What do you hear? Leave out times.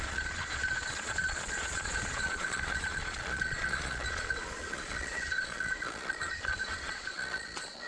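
Mountain bike rolling fast over a rough dirt trail.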